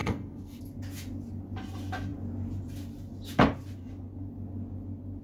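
Wooden boards knocking against a wooden workbench as they are set down and pushed into place: a quick run of knocks at the start and one sharp knock a little before three and a half seconds in.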